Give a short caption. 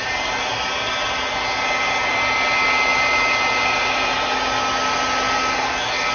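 Hand-held hair dryer running steadily, a constant rush of air with a steady whine, blowing wet acrylic paint across a canvas. The loudness dips slightly a few times as the dryer is moved.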